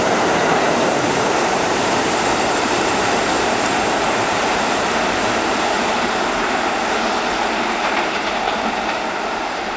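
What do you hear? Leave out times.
A New York City Subway R68 train running express through a station at speed without stopping.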